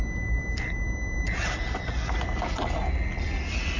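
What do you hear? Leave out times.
Traxxas TRX4M 1/18 mini crawler climbing over rocks: its small electric motor and gears whine steadily at low throttle, with scattered clicks and scrapes as the tyres and chassis work over the stones.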